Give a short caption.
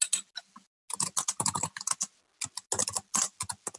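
Typing on a computer keyboard.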